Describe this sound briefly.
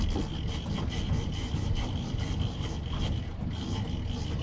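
Small fishing boat's engine running low and steady, a constant low rumble with a faint steady high whine above it, mixed with rubbing noises on board.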